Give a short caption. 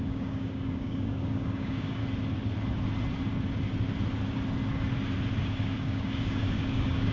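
Case IH 8120 Axial-Flow combine harvester cutting rye, its engine and threshing machinery running with a steady hum that grows gradually louder as it approaches and comes close by.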